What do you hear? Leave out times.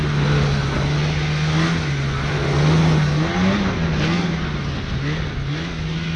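Polaris 850 Pro RMK snowmobile's two-stroke twin engine running under way, its drone dipping and swelling with the throttle.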